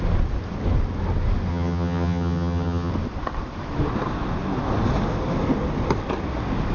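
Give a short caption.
Boat engines running with a steady low drone over the wash of waves, with wind buffeting the microphone.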